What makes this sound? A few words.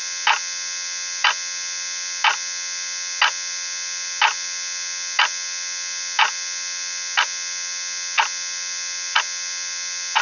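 buzz and ticking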